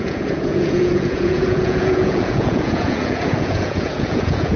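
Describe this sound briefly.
Wind rushing and buffeting over the microphone of a handlebar-mounted phone while riding a bicycle, mixed with the rumble of road traffic alongside.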